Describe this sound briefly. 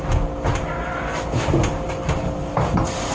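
Kitchen faucet running into a stainless steel sink while hands are rinsed.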